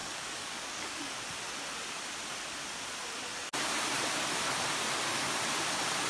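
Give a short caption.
Steady rushing of falling water from waterfalls.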